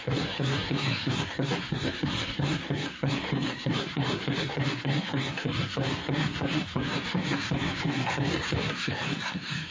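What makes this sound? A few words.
pencil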